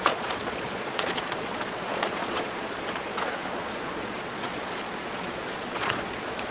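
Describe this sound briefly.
Crinkling rustle of a Grabber All Weather Blanket, a tarp-like sheet with a foil face, being handled and unfolded: a handful of short crackles over a steady background hiss.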